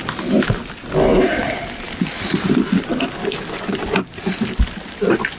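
Straight-jaw roofing pliers bending the edge of sheet-metal chimney flashing: scattered small creaks and scrapes of the metal being worked, with one sharp click about three and a half seconds in.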